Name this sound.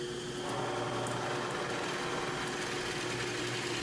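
drill press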